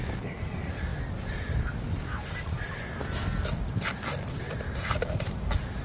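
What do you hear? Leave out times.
Scuffling, rustling and footsteps in long grass as handlers hold down an alligator, with wind on the microphone and scattered knocks.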